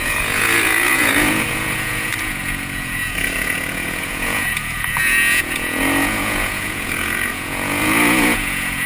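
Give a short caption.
Husqvarna 250 TC motocross bike's engine revving up and down as it accelerates and shifts around the track, heard from the rider's helmet with wind rush.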